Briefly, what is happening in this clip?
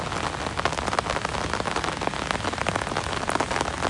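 Steady rain falling, with many small drops tapping close by on an umbrella overhead and a few louder drips now and then.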